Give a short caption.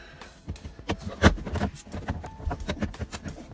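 Irregular clicks and knocks of hand tools and plastic dashboard trim being worked on inside a car.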